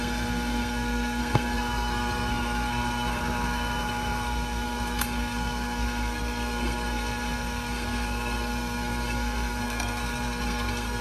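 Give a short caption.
Steady electrical hum of the M59/E magnetic ballast running a 400-watt probe-start metal halide bulb as the lamp warms up after striking. It is a faint, even chord of several tones, with a couple of faint ticks.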